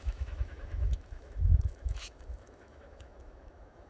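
Hard panting breaths with low muffled thumps, and a short crackle of dry brush about two seconds in, then it goes quieter.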